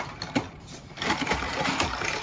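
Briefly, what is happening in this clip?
Paper takeout bag crinkling and rustling as it is handled on a desk.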